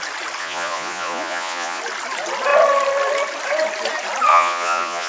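Small creek running steadily over rocks, with a few drawn-out calls starting about halfway through.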